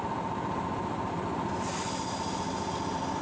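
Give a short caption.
Toyama Chiho Railway 10030-series electric train standing at the platform with a steady hum from its equipment, with two bursts of hiss.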